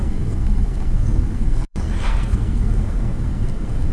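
Stylus tapping and scratching on a tablet screen while writing by hand, over a steady low rumble. The sound cuts out briefly a little before the two-second mark, and a short scratch follows.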